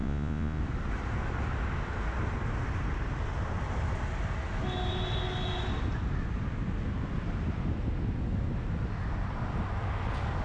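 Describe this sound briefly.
Road and traffic noise from a car driving slowly through busy city streets: a steady low rumble with tyre hiss.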